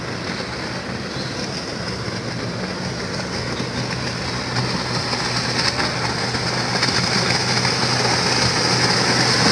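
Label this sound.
motorboat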